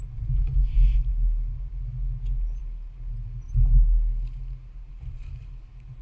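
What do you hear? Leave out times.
Oar raft being rowed on calm water: an uneven low rumble that swells and fades.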